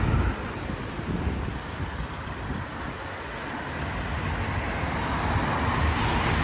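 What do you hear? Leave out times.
Road traffic: cars passing along a street.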